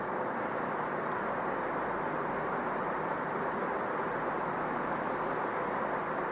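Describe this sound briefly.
Diesel multiple-unit trains standing at the platforms with their engines idling: a steady, even drone that does not change.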